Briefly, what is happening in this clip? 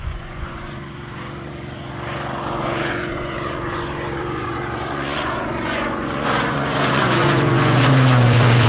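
Two WWII propeller fighters flying low overhead one after the other: a Hawker Hurricane's Rolls-Royce Merlin V12 drone builds to a loud pass and falls in pitch as it goes by. After an abrupt cut a Supermarine Spitfire's piston engine passes with the same falling drone and fades as it climbs away.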